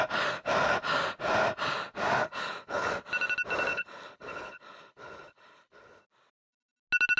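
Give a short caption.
An iPad alarm ringing: quick beeps in groups of four.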